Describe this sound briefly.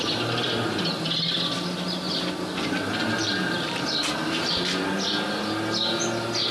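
Small birds chirping over and over in short, quick calls.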